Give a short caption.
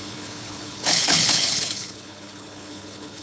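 Jack industrial sewing machine.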